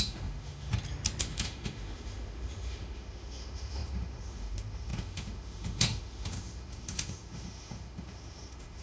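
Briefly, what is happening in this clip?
Rapid small metallic clicks and rattles from a 1-inch ratchet tie-down buckle as polyester webbing is threaded and pulled through it by hand.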